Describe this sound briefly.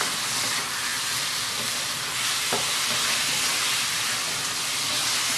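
Chicken livers with onions and garlic sizzling steadily in a hot nonstick wok as they are stirred with a spatula.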